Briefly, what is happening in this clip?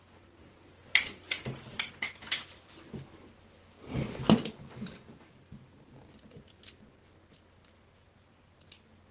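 Small parts and wires being handled on a desk.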